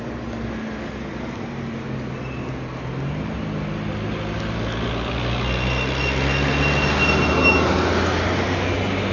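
Night traffic atmosphere: a low engine hum that shifts in pitch about three seconds in and swells as a vehicle passes near seven seconds in. A thin high whine runs over the loudest part.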